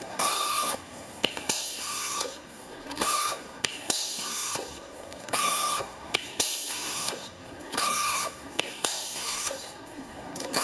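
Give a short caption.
Pneumatic spin-pull nut riveter (POP PNT800L-PC) cycling on M10 threaded inserts.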